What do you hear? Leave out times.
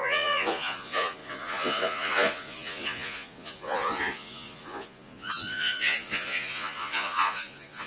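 A litter of five-week-old kittens mewing over and over: many short, high, thin calls, often overlapping.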